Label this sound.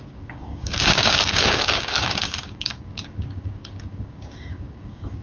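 plastic bag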